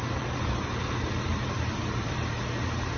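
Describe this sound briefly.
Air conditioner running with a steady low hum.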